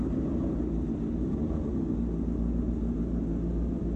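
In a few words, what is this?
motorcycle engine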